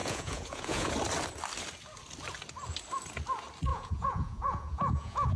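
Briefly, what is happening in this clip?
A trogon calling.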